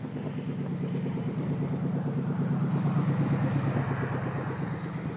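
An engine running at a steady pitch, growing louder toward the middle and easing off near the end, over blowing wind.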